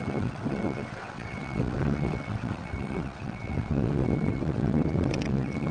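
Large flatbed truck's warning beeper sounding a steady string of short beeps, about three every two seconds, over its diesel engine running loudly. The beeps stop near the end.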